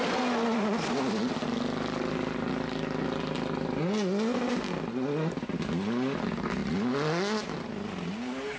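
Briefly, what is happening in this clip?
Rally cars driven flat out on gravel, engines revving hard with repeated quick rises and drops in pitch as they shift gears and brake for corners.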